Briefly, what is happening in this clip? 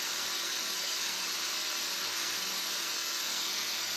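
Three small air compressors running together, a 12-volt car tyre inflator, a nebulizer compressor and a vacuum-sealer pump, each blowing up a party balloon with a loud, steady mechanical drone.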